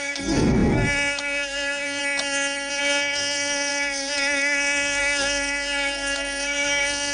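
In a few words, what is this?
mosquito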